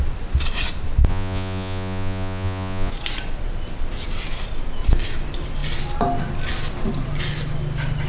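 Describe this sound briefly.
Kitchen knife cutting green bananas by hand: an irregular run of short, sharp scraping strokes.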